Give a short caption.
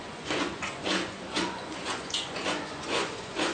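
Close-up chewing of a mouthful of mutton curry and rice.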